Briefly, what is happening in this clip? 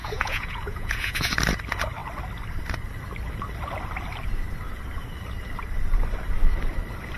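Outdoor wind rumbling on the microphone, with footsteps splashing and squelching through muddy puddles.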